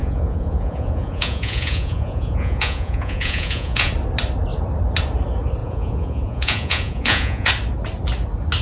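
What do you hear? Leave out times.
Hand ratchet wrench clicking in irregular runs as bolts are tightened on the front of a 6.1 Hemi engine, over a steady low hum.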